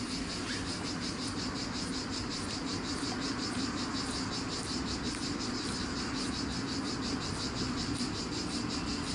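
Insects chirping outdoors: a steady high buzz with a rapid, even pulse of about three chirps a second.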